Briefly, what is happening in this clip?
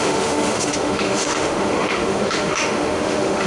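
Scattered light metallic clicks and taps as a port fitting on top of a liquid-nitrogen dewar is worked open by hand, so that the dewar is vented for filling. Under them runs a steady mechanical hum from lab equipment.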